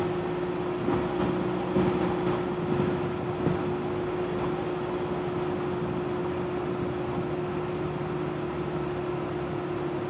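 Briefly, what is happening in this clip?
Off-road vehicle driving slowly over a rough dirt trail, heard from inside the cab.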